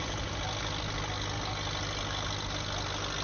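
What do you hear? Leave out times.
Port Huron steam traction engine running steadily under load, belt-driving a sawmill through a long flat belt and line shaft: a continuous mechanical drone with a strong low hum.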